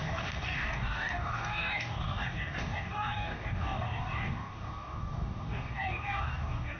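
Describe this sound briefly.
Cricket players' voices calling out across the field in two bursts.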